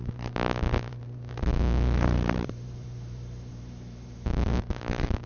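Steady electrical hum with stretches of hiss and crackle, typical of a videotape with no recorded sound running into blank, snowy tape.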